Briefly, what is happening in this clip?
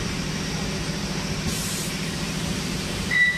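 Automatic coffee capsule filling and sealing machine running, with a steady hiss from its pneumatic air system and occasional sharp clicks.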